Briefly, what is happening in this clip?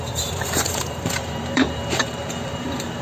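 Steel socket wheel wrench and its pipe extension clinking against the wheel nuts and hub.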